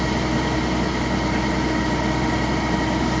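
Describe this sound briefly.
Kubota DC-70G combine harvester's diesel engine running steadily while its unloading auger feeds rice grain into sacks.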